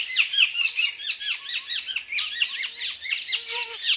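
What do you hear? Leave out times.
Dense, rapid chirping of small forest birds.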